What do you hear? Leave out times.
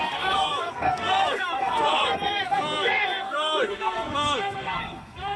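Many voices shouting short calls over one another during a rugby scrum.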